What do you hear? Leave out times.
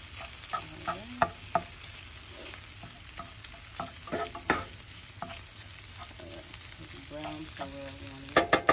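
Eggs being whisked in a bowl.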